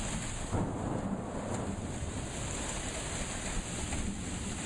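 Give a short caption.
Thunderstorm: steady rain falling.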